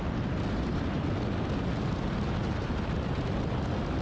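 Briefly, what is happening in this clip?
Steady, loud rush of wind and engine noise, heard from a camera mounted under the wing of an Aeroprakt A22 light aircraft in flight. It is a deep, even rumble with no changes.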